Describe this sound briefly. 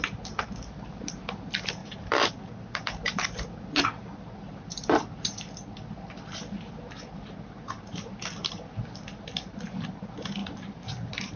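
Paperboard food carton being torn open and handled.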